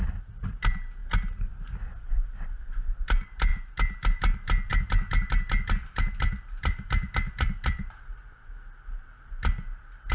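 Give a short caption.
Paintball marker firing: two shots.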